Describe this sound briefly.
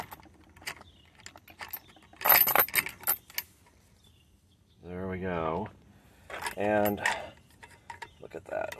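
Heavy-duty steel chain links clinking and a steel padlock rattling against them as the chain is pulled tight and the padlock is fitted through the links. It comes in scattered bursts of metallic clanks.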